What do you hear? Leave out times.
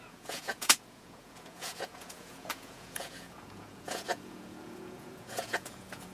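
Kitchen knife cutting folded, floured dough into noodles against a wooden board.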